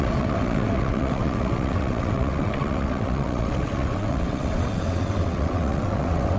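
Electric tram running away along its rails, its rumble fading slowly as it goes into the distance.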